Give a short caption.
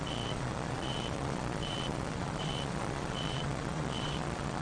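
FPV quadcopter's motors and propellers running with wind rushing past, the motor hum rising and falling slowly in pitch as the throttle changes.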